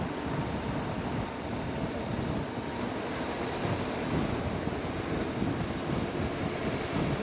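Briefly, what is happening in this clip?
Wind buffeting the camera microphone on a moving motorcycle, with the BMW R 1150 RS's boxer twin engine running underneath at a steady cruise.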